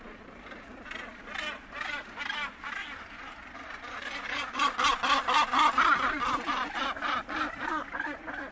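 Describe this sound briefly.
Northern gannets at the edge of a colony giving harsh, rapidly pulsed cackling calls. Several birds overlap in waves that swell and fade.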